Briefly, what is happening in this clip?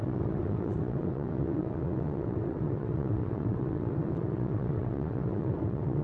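Steady road and engine noise from inside a moving car's cabin.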